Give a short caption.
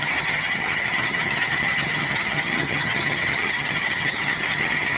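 Tractor engine running while a trailed corn harvester chops dry corn stalks, with a steady high whine over the rumble of the machinery.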